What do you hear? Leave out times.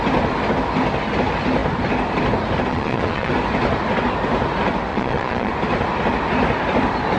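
WAP7 electric locomotive at speed.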